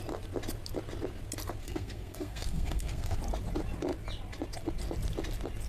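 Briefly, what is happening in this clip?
Crisp crunching of slate pencil stone being bitten and chewed close to the microphone.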